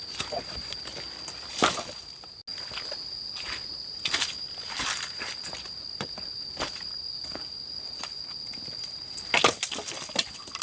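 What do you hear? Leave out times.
Insects drone in the forest with a steady high tone. Over it come irregular crunches and rustles of footsteps on dry leaves and sticks.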